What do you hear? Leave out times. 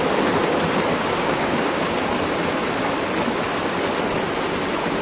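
Small mountain waterfall pouring down steep rock slabs: a steady rush of falling, splashing water.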